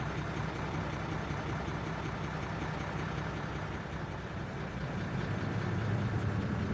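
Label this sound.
truck engine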